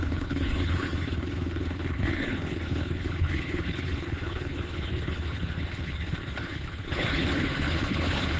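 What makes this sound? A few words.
motorcycle engine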